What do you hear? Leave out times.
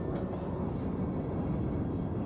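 Covered hopper cars of a freight train rolling past, their steel wheels making a steady rumble and clicking over the rail.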